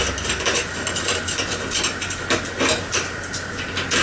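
Small, irregular clicks and taps of a nut, bolt and metal fitting being handled and fitted onto a metal tube boom, with a few sharper clicks in the second half.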